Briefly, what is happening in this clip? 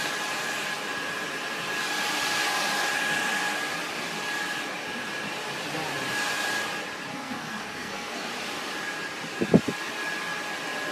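Hand-held hair dryer blowing steadily, its airflow rush carrying a thin high motor whine and swelling and fading as it is moved.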